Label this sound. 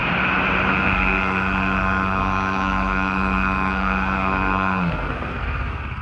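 missile launch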